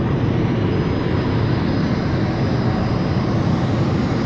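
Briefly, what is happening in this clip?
Loud, steady jet-turbine noise from aircraft running on an airport apron.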